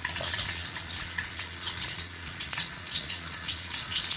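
Mustard seeds and garlic cloves sizzling in hot oil, with many small irregular pops and crackles as the mustard seeds splutter.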